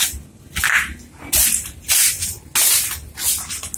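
Footsteps scuffing on wet concrete, a short hissing scuff about every two-thirds of a second at a walking pace.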